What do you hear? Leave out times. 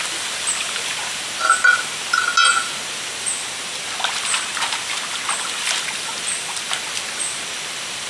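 Forest river ambience.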